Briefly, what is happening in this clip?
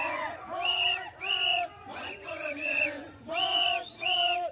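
A crowd of street protesters chanting and shouting together, loud shouted syllables repeating in a steady rhythm.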